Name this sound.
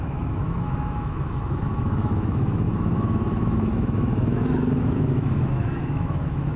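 street traffic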